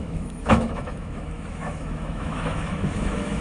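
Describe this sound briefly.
Wheel loader's diesel engine running steadily under load as it pushes a bucket of dirt down an earth slope.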